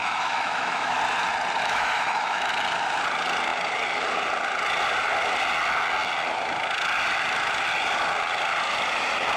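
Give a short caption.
Bell 407 helicopter hovering: the steady whine of its turboshaft engine mixed with the noise of its four-blade rotor.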